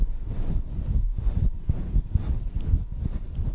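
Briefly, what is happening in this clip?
Fingers and a smooth gua sha–style massaging tool rubbing and stroking a fluffy furred microphone cover up close, a dense, scratchy, muffled rustle of many quick strokes.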